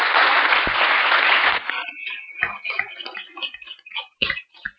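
A round of applause from a seated group that cuts off suddenly about two seconds in. It is followed by scattered small clicks and knocks.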